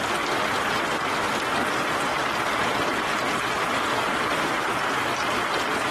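Soft, steady rain falling, an even hiss with scattered light drop ticks.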